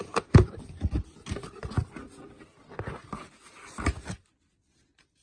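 A cardboard box being torn and pulled open by hand: cardboard and tape tearing and scraping, with sharp knocks and some crinkling. It stops suddenly a little past three-quarters of the way through.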